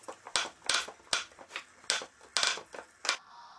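A quick, uneven run of about a dozen sharp metallic clicks and knocks, stopping about three seconds in.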